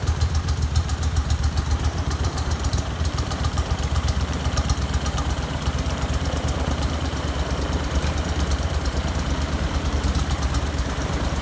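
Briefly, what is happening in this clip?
Briggs & Stratton twin-cylinder engine with a double carburettor setup, mounted in a Nieuport 11 replica, running at a steady speed and turning its propeller, with a fast, even firing beat throughout.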